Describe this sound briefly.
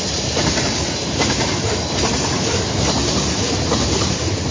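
Norfolk Southern freight train's tank cars and a covered hopper rolling past: a steady rumble of steel wheels on rail with clickety-clack over the rail joints.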